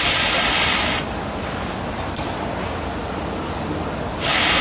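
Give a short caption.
Aerosol spray can fired through an extension straw.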